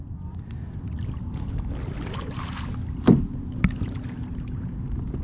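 Lake water lapping against the hull of a Lifetime Teton Angler 100 kayak. Two sharp knocks come a little past the middle, about half a second apart.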